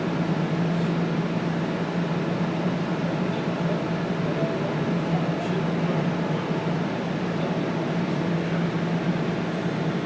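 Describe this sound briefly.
Steady hum and rumble inside a DART light rail car, with a strong low drone held throughout.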